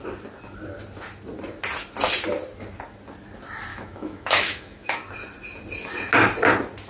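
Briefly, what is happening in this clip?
Scattered light clicks and knocks of kitchen utensils around a frying pan: a steel bowl being handled and a wooden spatula against the pan.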